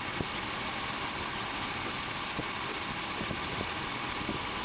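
Dodge Ram 1500's 4.7-litre V8 idling steadily with the A/C compressor engaged, with a few faint ticks. The worn condenser fan is not yet turning.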